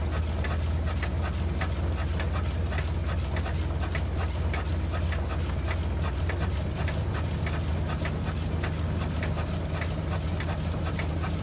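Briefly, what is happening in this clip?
Christoph & Unmack stationary engine running steadily with a fast, even beat while driving a band saw.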